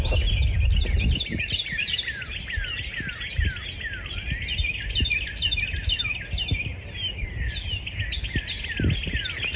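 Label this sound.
animal chorus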